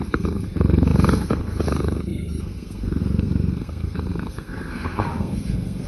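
Tabby cat purring as it is stroked, a sign of contentment; the low, pulsing purr swells and eases with each breath, loudest about half a second in and again about three seconds in.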